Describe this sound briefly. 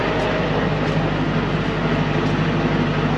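Volvo semi truck's diesel engine running steadily, an even low hum.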